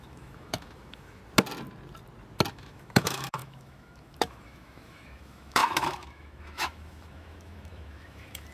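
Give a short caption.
A knife cutting through the head and gills of a large raw fish on a wooden cutting board, making about twenty sharp cracks and knocks at uneven intervals.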